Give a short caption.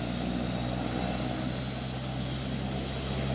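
Air-ambulance helicopter running on the ground, a steady loud rush of turbine and rotor noise with a high whine.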